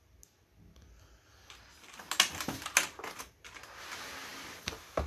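Two Alienware mechanical keyboards, the 510K and the AW768, handled and set down: a quick run of plastic clicks and clacks from the keys and cases, a brief scraping rustle, then two knocks near the end.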